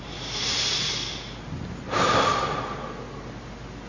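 One person's slow, deliberate breath, faint and close: a soft breath in about half a second in lasting around a second, then a breath out starting just after two seconds in and trailing away, part of a guided inhale-and-exhale calming exercise.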